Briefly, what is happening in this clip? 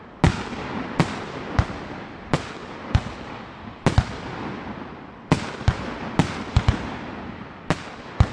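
A 36-shot 65 mm ball-shell firework battery (Kugelbombenbatterie) firing.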